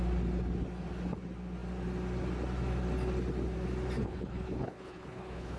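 Engine of an open-air tour truck running as it drives through town traffic, with a steady low hum that drops in level about half a second in and again about four seconds in. A few knocks and rattles from the truck, and wind buffets the microphone.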